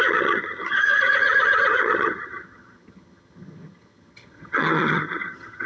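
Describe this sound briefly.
A horse whinnying: a long, quavering whinny in two parts.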